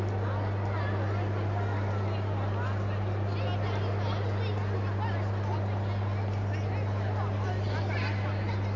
neoscenes: Tate Modern, Turbine Hall ambience - neoscenes: Turbine Hall ambience